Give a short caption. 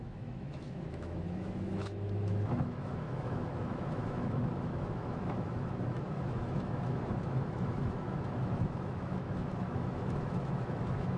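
Car driving at highway speed, heard from inside the cabin: steady engine and tyre drone with wind noise, and scattered sharp ticks.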